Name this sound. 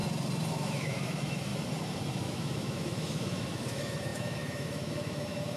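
vehicle engine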